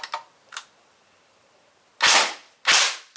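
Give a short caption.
Battery-powered airsoft guns firing.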